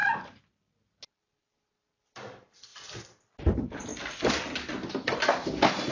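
A run of thumps and rattling begins about three and a half seconds in, after near quiet, as a cat leaps off a cat tree and lands on the floor.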